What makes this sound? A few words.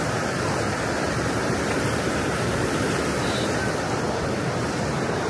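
river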